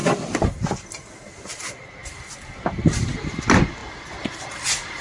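Rustling and knocks of someone getting out of a Maruti Suzuki Swift hatchback, then the car's side door shut with one loud thud a little under four seconds in.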